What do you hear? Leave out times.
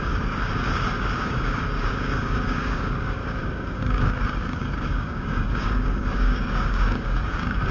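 Motorcycle engine running at a steady riding speed, mixed with the steady rush of wind on the microphone.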